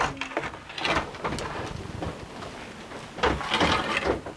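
Metal baking trays and a wooden peel scraping and knocking on the floor of a homemade bread oven as the trays are pushed in, with a louder scrape about three and a half seconds in.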